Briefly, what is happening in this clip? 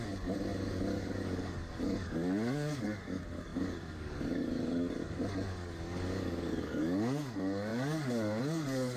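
Honda CR125 dirt bike's two-stroke single-cylinder engine revving up and down as it is ridden along a sandy trail, the pitch rising and falling again and again as the throttle is worked.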